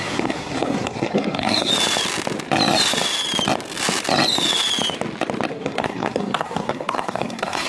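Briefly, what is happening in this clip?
Hallmark Ruby Phoenix 500-shot firework cake firing continuously.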